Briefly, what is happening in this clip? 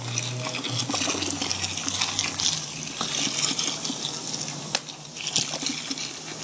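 Strawberry soda pouring from a 2-liter plastic bottle into a 5-gallon bucket of dry corn kernels, the stream splashing steadily onto the grain.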